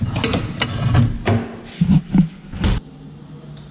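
Refrigerator door opened and a plastic water bottle taken out and handled: a quick run of clicks, rattles and knocks, with two heavier thumps just before two seconds in. About two and a half seconds in, this gives way to a quieter, steady low hum.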